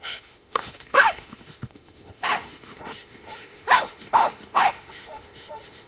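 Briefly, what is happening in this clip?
Staffordshire Bull Terrier barking at play with his ball.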